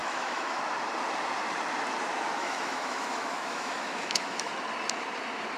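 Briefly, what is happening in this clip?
Steady street and traffic noise, an even rushing hum.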